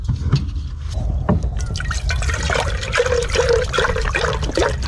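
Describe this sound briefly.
Water poured from a plastic bottle into the metal pot of a gas canister camp stove, trickling and splashing steadily.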